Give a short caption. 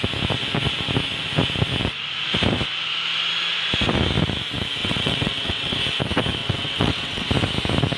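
Angle grinder running with its disc against the steel of a machete blade, grinding the edge. A steady high motor whine over the rasp of the disc on steel, wavering a little as the pressure on the blade changes.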